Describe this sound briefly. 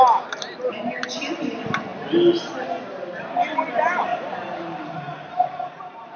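Voices calling out and talking in a large, echoing hall.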